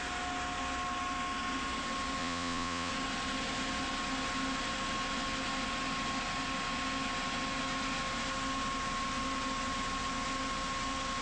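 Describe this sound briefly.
Ingersoll Rand SSR-EPE50 50 hp air-cooled rotary screw air compressor running, a steady drone with several held tones.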